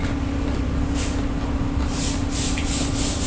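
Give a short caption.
Close chewing of crunchy food with the mouth closed.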